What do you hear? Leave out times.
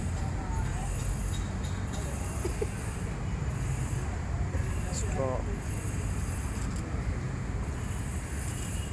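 Steady street traffic noise, with faint snatches of people's voices now and then.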